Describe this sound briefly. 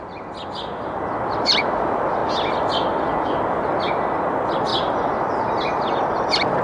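A gang of house sparrows chirping.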